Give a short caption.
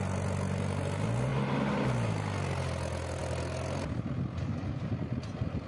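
Heavy diesel machinery engine running steadily.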